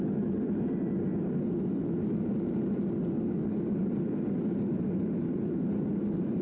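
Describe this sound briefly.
Jet airliner cabin noise during the landing roll.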